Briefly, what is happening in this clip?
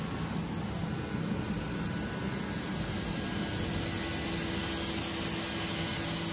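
Steady machine noise.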